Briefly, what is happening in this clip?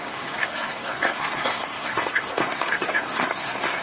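A group of ducks, mallards and wood ducks, quacking and calling in many short, scattered notes.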